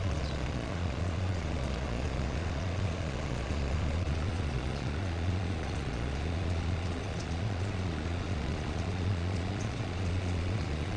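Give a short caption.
Steady rain: an even hiss over a constant low rumble.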